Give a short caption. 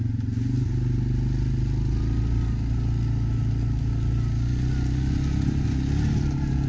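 ATV engine running steadily while riding over a gravel track, its note shifting slightly a couple of times.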